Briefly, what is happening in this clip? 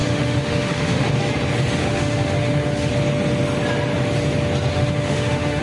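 Glass-melting furnace burners and electric pedestal fans running in a glass bangle works: a steady, even noise with a steady hum on top.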